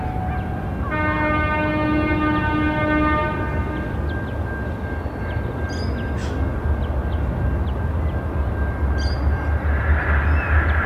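EL class diesel locomotive sounding its horn in one steady blast of about two and a half seconds starting about a second in, then the low rumble of its diesel engine growing louder as it approaches.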